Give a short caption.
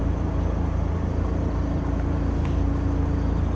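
Steady diesel engine drone heard from inside a railway passenger car, with a deep hum.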